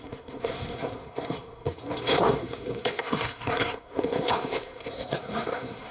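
Corrugated cardboard box being opened by hand: flaps pulled and folded back with scrapes, knocks and crackles, the loudest about two seconds in. Near the end comes the rustle of plastic air-cushion packing being handled.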